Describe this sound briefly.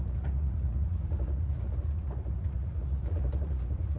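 Moving bus heard from inside.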